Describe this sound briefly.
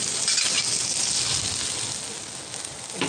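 Frozen peas and carrots sizzling on a hot griddle in butter and oil.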